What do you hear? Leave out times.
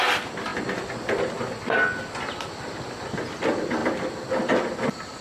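Scattered knocks and clicks.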